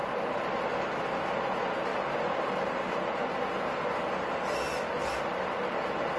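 Milling machine running, its end mill cutting an aluminium motorcycle part in a steady drone, with two brief sharper sounds about four and a half seconds in.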